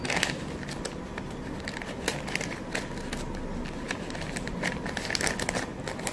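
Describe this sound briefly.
A sheet of A4 paper being folded and creased by hand in origami: irregular, faint crinkling and rustling with many small sharp crackles as the folds are pressed flat.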